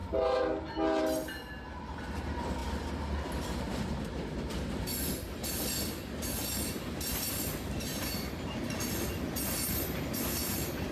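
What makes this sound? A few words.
freight train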